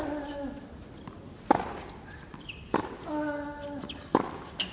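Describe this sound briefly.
Tennis rally on a hard court: repeated racket strikes on the ball and ball bounces, with players grunting on their shots and shoes squeaking.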